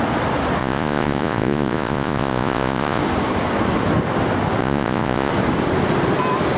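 Steady outdoor roar of wind on the microphone mixed with city traffic noise.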